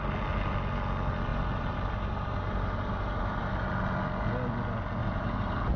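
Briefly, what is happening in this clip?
Steady drone of a small boat's outboard motor under way, mixed with wind buffeting the microphone and water rushing past the hull.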